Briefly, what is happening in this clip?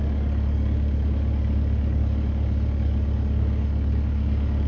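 Diesel engine of a Bobcat 331G mini excavator, running steadily with an even, deep drone.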